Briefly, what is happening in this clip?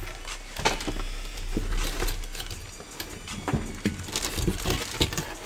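Cardboard box being opened by hand: the lid and flaps slide and rub, with scattered light taps and rustles as the contents are handled.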